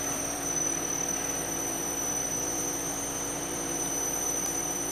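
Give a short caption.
Diamond America TF200 Twinfeed extruder running steadily while extruding silicone through a tube die: a constant machine hum with a steady high-pitched whine.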